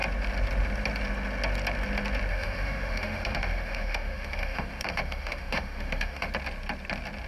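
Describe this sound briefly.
Land Rover Discovery 300 Tdi's 2.5-litre four-cylinder turbodiesel running low and steady as the 4x4 crawls through mud, with many sharp clicks and taps over it.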